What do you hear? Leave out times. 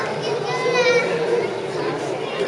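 Indistinct chatter of a crowd of people talking around the camera.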